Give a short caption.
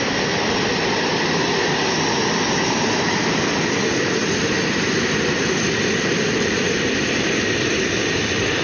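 F-35A jet engine running at ground idle: a steady turbine whine with several high tones over a rushing noise.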